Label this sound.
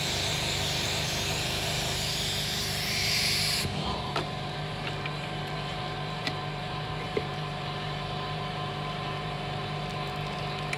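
vacuum mat and spinning rod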